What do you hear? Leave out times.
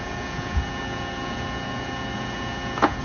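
Plastics processing machine running a cycle: a steady hum made of several held tones.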